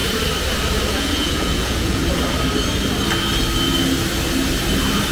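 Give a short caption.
A vehicle running with a steady low rumble and faint steady whining tones over it.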